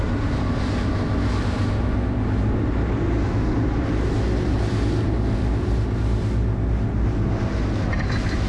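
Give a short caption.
Outboard engine of a small center-console bay boat running under way.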